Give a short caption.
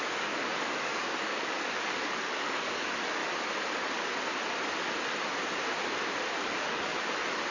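Waterfall cascading over rocks: a steady, even rush of falling water.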